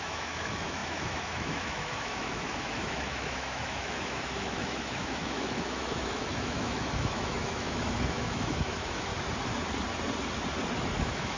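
Waterfall and rocky mountain stream: a steady, even rush of falling and flowing water.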